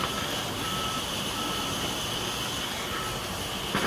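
Oxy-acetylene torch flame hissing steadily as it heats the steel inner pin of a rusted leaf spring bushing to burn out the rubber.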